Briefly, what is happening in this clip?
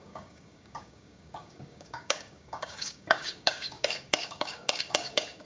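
A metal spoon scraping and tapping against a glass mixing bowl as thick cake batter is scraped out into a cake tin. The sound comes in quick runs of clicks and scrapes.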